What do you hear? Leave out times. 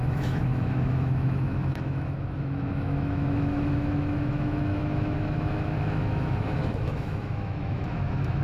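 Turbocharged 3.2-litre 24-valve straight-six in a Mercedes-Benz W201, running 0.6 bar of boost and heard from inside the cabin. It pulls hard through the gears, its note rising in each gear.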